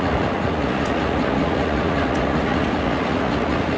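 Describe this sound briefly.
Diesel freight locomotive running steadily at close range: a loud, even engine noise with a few faint clanks.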